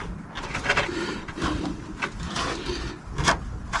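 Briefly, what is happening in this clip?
Hands handling a pickup's tailgate and its rubber bed seal: scuffing, rustling and scattered knocks.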